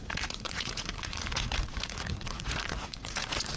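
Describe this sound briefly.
Packaging crinkling and tearing as a haul parcel is unwrapped by hand, in several long stretches with short pauses.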